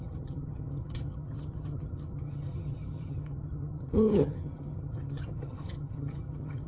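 Close-up mouth sounds of biting and chewing a fried prawn: many small crisp clicks and smacks over a steady low background hum, broken about halfway through by a brief hum with falling pitch.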